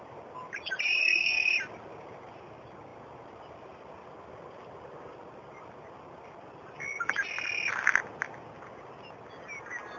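A bird singing two loud, clear whistled phrases, the first about half a second in and the second past the middle, with a faint short call near the end, over a steady outdoor hiss.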